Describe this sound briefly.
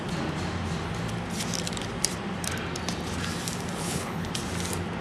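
Masking tape with a plastic backing being handled and pressed down by hand onto a car's roof-edge trim strip: soft rustles and a few short crackles over a steady low hum.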